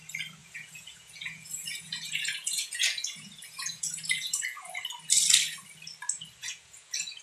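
Rice being washed by hand in a metal pot under a running kitchen tap: water pouring in while a hand swishes and rubs the grains, with irregular splashes and drips and a louder splash about five seconds in. A steady low hum runs underneath.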